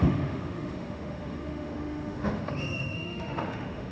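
Machinery running: a steady low hum with a knock just after the start and a few clicks about two and a half seconds in, then a high steady whine that sets in about two-thirds of the way through.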